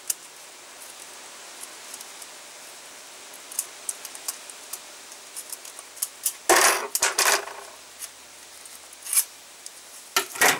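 Light metallic ticks and clinks of piston-ring pliers working a piston ring, the oil control ring, off its groove. A louder clatter of metal comes about six and a half seconds in, and there are more clinks near the end.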